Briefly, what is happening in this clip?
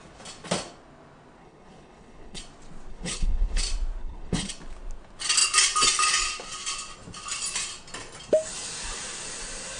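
Bar tools and dishes being handled: clinks, clatters and sharp knocks.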